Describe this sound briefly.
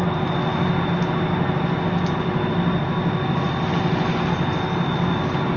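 Steady low drone of the American Duchess paddle-wheel riverboat's engines carrying across the river, an even hum with no change in pitch.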